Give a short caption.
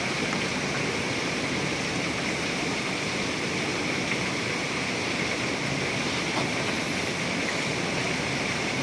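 Heavy rain pouring steadily in a severe thunderstorm.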